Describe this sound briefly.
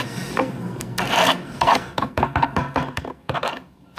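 A metal spoon stirring oatmeal powder and water in a bowl, scraping and rubbing against the bowl in long strokes.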